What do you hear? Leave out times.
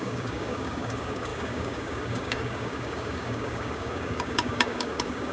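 Duck curry simmering in a large pot: a steady hiss of bubbling.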